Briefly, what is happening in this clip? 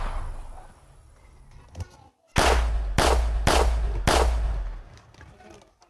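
Gunshots: one loud shot with a long fading tail.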